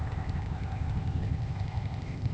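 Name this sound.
car engine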